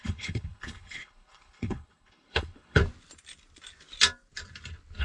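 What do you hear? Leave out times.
Knocks and sharp metallic clinks as the sheet-metal firebox door of a clay-plastered wood stove is handled and swung open.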